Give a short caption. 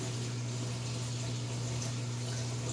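Reef aquarium running: a steady low hum from its circulation pumps, with water running and trickling in the tank.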